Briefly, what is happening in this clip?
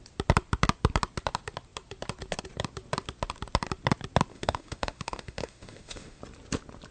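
Close-miked eating and handling sounds.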